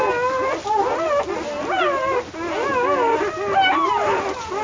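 A litter of newborn livestock guardian dog puppies crying together: many high, wavering whines and squeals overlapping, sounding like little wolves.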